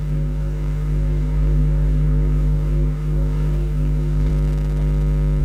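Steady low electrical hum inside a passenger train carriage: a stack of several even tones that does not change, with no rail clatter or other sounds over it.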